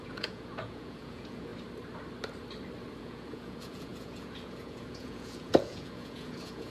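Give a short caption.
Hands handling and rubbing raw whole chickens in a metal pan: faint pats and small clicks.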